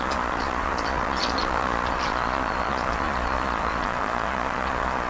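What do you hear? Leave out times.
Steady distant rumble of a train receding down the line, slowly fading, with a few faint bird chirps over it.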